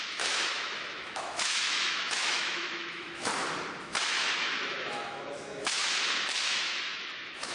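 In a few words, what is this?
whip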